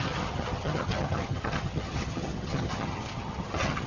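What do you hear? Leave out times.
Chihuahua puppy's paws pattering and scrabbling on a puppy pad: irregular soft taps and rustles that come and go as the puppy moves about.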